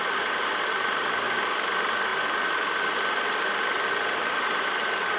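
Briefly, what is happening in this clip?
Steady running noise of a film projector.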